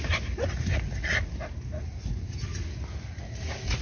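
Hunting dog panting, faint and irregular, with its head down in an armadillo burrow, along with a few soft short sounds.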